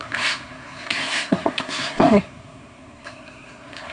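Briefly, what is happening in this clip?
Small electric drive motors and gearbox of a home-built robot vacuum whirring in repeated short bursts as it is driven from a computer keyboard.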